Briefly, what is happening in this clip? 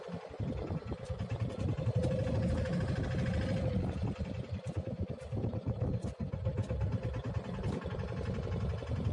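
A fishing boat's engine running steadily, with a fast throbbing beat and scattered sharp clicks.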